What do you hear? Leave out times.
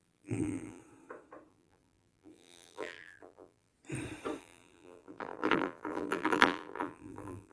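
Irregular rustling and rubbing with light clicks.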